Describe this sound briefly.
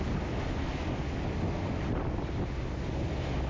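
Boat under way on its twin 300 hp outboards: a steady low engine drone with wind on the microphone and water rushing past the hull.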